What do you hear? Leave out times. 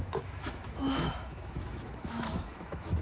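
Snow shovel scraping and scooping snow, with irregular scrapes and sharp knocks of the blade.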